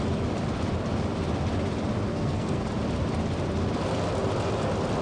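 Steady rushing and running of a feather-sorting machine, which churns the raw feathers and blows them with air between its chambers to sort them by density.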